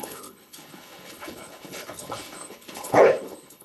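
Dogs wrestling in play, with scuffling and dog vocalizations.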